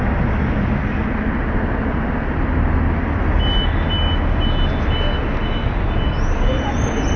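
Pedestrian crossing signal beeping, a short high beep about twice a second, starting about three seconds in as the light changes for walkers, over a steady hum of city traffic. Birds chirp near the end.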